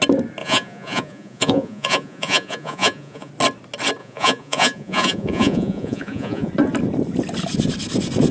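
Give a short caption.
Rusty frying pan being scraped hard by hand, a quick run of sharp, irregular scraping strokes with a couple of brief squeaks.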